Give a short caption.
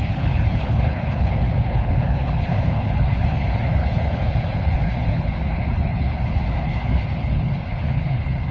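Jet airliner's rear-mounted engines.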